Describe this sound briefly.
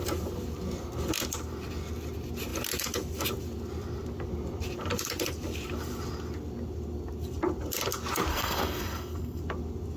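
Hand ratchet with a 5/32 Allen socket clicking in short, uneven runs as it drives a set screw into the lower steering shaft.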